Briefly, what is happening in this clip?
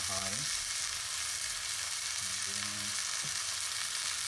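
A thick T-bone steak sizzling in a pan of hot oil as it is laid in to sear.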